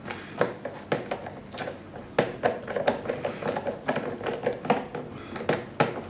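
Hand-turned 8 mm nut driver backing screws out of plastic threads in a lawn mower's plastic cover: a run of small, irregular clicks and creaks from the tool and the screw.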